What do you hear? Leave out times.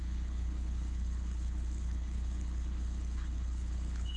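Solaris Urbino 12 city bus engine idling, heard from inside the passenger cabin as a steady low drone.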